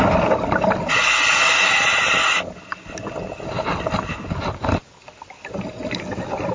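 Scuba diver breathing through a regulator, recorded underwater: a loud hiss about half a second in that lasts about a second and a half, with bubbling and knocking of exhaled air around it.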